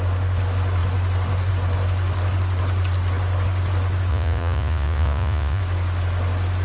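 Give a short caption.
Small vintage tractor's engine running at a steady pace as the tractor drives along, a constant low hum heard close up from a pole mounted on the tractor's front.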